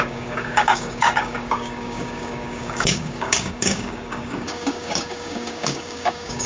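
Plastic sofa legs and furniture parts being handled against a sofa-bed frame: scattered light clicks and knocks, with a plastic parts bag crinkling near the end.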